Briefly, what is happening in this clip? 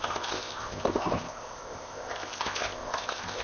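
A hooked smallmouth bass fought in shallow river water and landed by hand: scattered splashes and knocks over the steady wash of the river.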